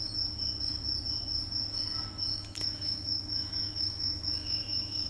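Crickets trilling steadily at a high pitch in the background, over a low steady hum, with one short click about two and a half seconds in.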